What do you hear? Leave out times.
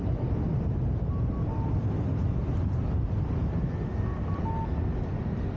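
Steady city street noise, mostly a low traffic rumble.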